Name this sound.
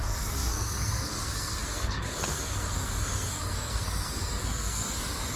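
spray paint can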